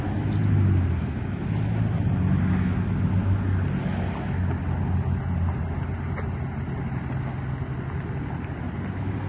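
Ford pickup truck's engine running steadily at low speed as it pulls a long, empty three-car trailer past.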